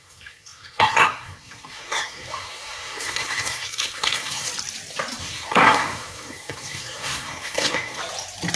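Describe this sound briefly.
Liquid poured into a large metal cooking pot.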